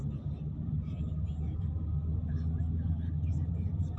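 Steady low rumble of a car's engine and tyres, heard from inside the cabin while driving on a snow-covered road.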